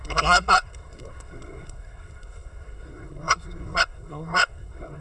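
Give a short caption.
Canada geese honking.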